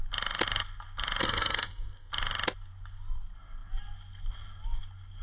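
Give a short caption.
Airsoft rifle firing three short full-auto bursts.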